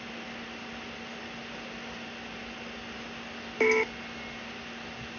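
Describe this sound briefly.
A steady hum.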